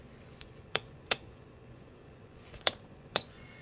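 A series of sharp, separate clicks, about five over a few seconds, as the DIY solar generator is switched on. The last click is followed by a brief high ring.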